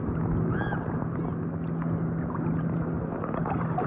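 Light rain falling on lake water, with small drips and splashes, over a steady low hum.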